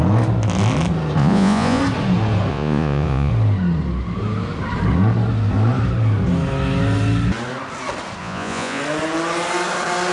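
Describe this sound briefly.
Drift cars running hard: engines revving, with tyres squealing through the slides.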